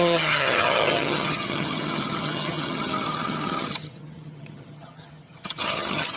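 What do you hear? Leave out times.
Kioritz 21cc two-stroke brush-cutter engine started on its assisted easy-start recoil.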